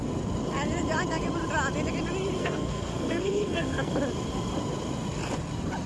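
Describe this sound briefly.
Motorcycle riding along a road: steady engine and road noise with wind buffeting the microphone.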